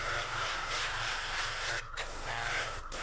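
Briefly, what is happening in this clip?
Airbrush spraying primer in many short on-off bursts over the steady hum of its air compressor.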